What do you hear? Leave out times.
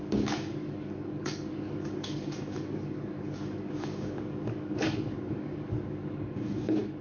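Large kitchen knife cutting peeled unripe plantain into rounds on a plastic cutting board.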